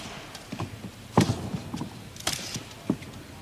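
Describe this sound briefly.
Badminton rally.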